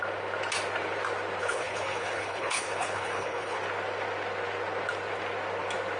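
Scattered small plastic clicks and taps from handling the RC model truck's cab and cable plugs, irregular, with the loudest about two and a half seconds in, over a steady low hum and hiss.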